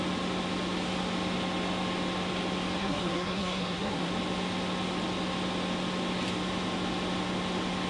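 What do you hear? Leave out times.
Steady hum of running bench test equipment, an old Anritsu MS610A spectrum analyzer and a signal generator: a strong low tone with fainter higher tones over an even fan-like hiss, unchanging throughout.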